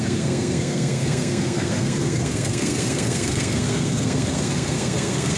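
Steady low rumble of road traffic and a running engine.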